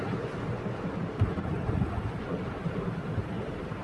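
Steady background noise and hiss from an open video-call microphone, with a few soft low knocks.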